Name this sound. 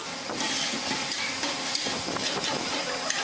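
workshop noise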